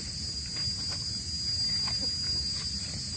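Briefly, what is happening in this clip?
Insects chirring steadily at one high pitch over a low rumbling noise.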